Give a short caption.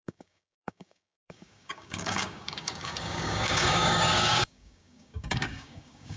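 A few sparse, soft clicks.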